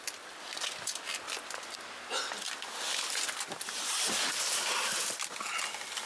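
Rustling and scattered clicks of someone getting into a car's driver's seat and handling the camera, busiest in the middle.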